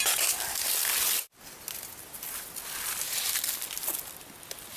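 Dry bamboo leaves and twigs crackling and rustling as someone moves through leaf litter. It is loud at first and cuts out suddenly about one and a half seconds in, then goes on as quieter rustling with a few sharp snaps.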